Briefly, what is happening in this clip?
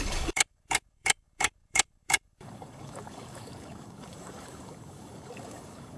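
Small waves lapping on a rocky lake shore, with a steady wash of water and wind.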